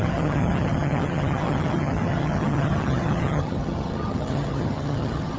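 Heavy storm surf breaking and washing up a beach: a steady rushing noise, deep and heavy, with wind buffeting the microphone. About three and a half seconds in it cuts abruptly to a quieter take of the same surf.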